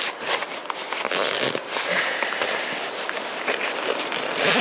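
Zippers on an Osprey Atmos backpack being pulled shut, with nylon pack fabric rustling and a few sharp clicks as the pulls and buckles are handled.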